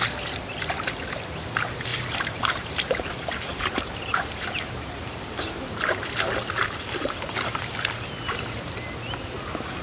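Light splashing and dripping of shallow river water as someone wades and dips their hands in to pick up snails, in short irregular splashes. A high, rapid chirping trill comes in about two-thirds of the way through.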